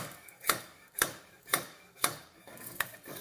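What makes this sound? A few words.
exhaust silencer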